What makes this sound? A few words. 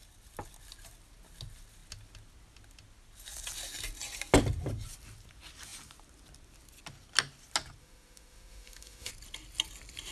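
spray can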